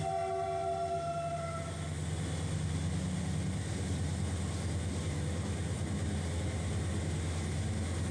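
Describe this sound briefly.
Diesel locomotive engine running steadily as it hauls the train.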